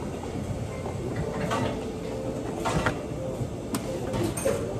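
A few light knocks and clatters of plastic and paper cups being handled and set down on a café counter, over a low steady background hum.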